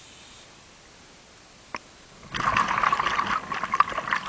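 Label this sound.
scuba regulator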